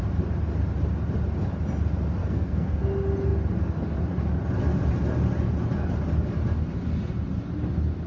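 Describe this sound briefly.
Konstal 114Na tram running along the track, heard from inside the car: a steady low rumble of wheels and running gear.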